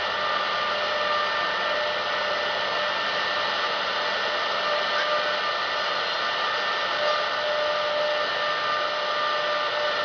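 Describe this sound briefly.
CNC router spindle running at high speed, its ball-nose bit carving a wooden block turned in a rotary-axis chuck. The whine is steady and sits over the noise of the cut.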